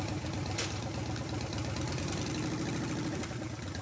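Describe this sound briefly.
2014 Honda VFR800's V4 engine idling steadily through a WYVERN aftermarket muffler.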